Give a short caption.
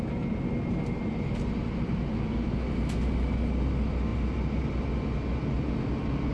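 Scania CN230UB bus's diesel engine running under way, heard from inside the passenger saloon: a steady low engine drone over road and tyre noise, with a few light rattles.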